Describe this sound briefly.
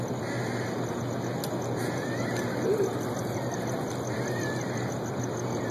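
Steady harbour ambience, a low hum under an even hiss.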